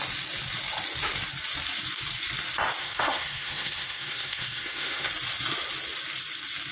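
A pan of chicken and sofrito sizzling steadily while brandy burns off in a flambé, with two sharp clicks a little under two and a half seconds in.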